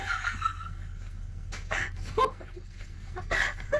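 A woman laughing in high-pitched, squealing bursts: one long wavering squeal at the start, then several short bursts. Underneath is a steady low hum.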